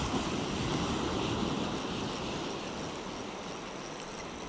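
Sea waves washing onto the beach: a steady rush of surf that swells over the first couple of seconds and then eases off.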